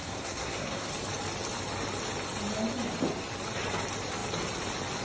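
Red sauce for fried macaroni simmering in a wok, bubbling with a steady hiss. A faint tick comes about three seconds in.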